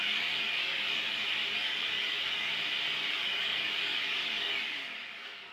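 Table saw running as it rips along the edge of three stacked strips of 2x3 stud to true one edge, with a steady high cutting noise. The sound dies away near the end as the saw winds down.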